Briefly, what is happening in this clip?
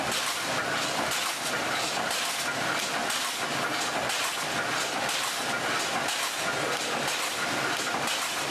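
Automatic can-making press stamping, a continuous run of sharp metal strikes over steady machine noise.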